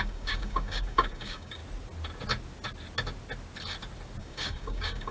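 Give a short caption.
Irregular small clicks and scratchy rustling of hands working a seatbelt strap and its plastic trim, positioning the webbing, over a low steady rumble.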